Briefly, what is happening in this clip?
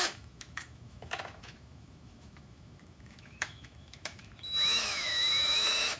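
DeWalt 20V Max cordless drill spinning in short trigger spurts.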